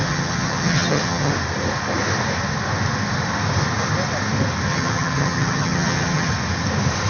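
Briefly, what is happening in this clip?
Passenger train running at speed, heard from inside the coach: a steady low rumble of wheels on rail.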